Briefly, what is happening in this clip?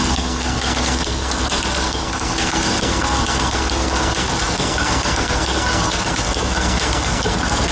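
Automatic nylon zipper slider mounting machine running: rapid, steady mechanical clicking and clatter over a low hum.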